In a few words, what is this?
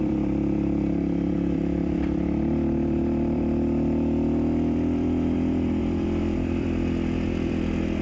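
dirt bike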